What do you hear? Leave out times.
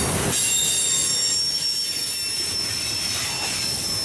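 Double-stack intermodal well cars of a freight train rolling past at close range: a steady rumble of steel wheels on rail, with thin, high-pitched wheel squeals that come and go.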